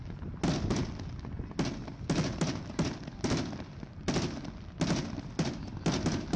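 Aerial fireworks shells going off in quick succession during a public display, heard from about 250 yards: a steady run of sharp bangs, about two to three a second, each trailing off in a low rumble.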